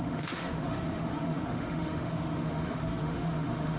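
Steady roar of a commercial kitchen's gas range burners running on high, with the low hum of the ventilation under them. A brief sharp click, like metal tapping metal, about half a second in.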